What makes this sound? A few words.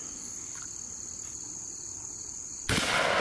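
shotgun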